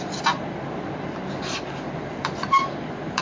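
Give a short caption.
A table knife clicking and scraping against a ceramic plate as it slices through a soft steamed egg loaf: about ten sharp, irregular clicks with a couple of short scrapes over a low steady hiss.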